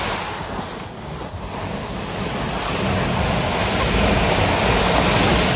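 Plastic sled sliding over thin snow and ice on pavement: a steady rushing scrape mixed with wind on the microphone, dipping about a second in and then growing louder.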